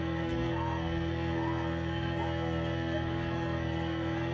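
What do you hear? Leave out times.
Outboard engine of a towing speedboat running at steady high speed, a constant droning hum.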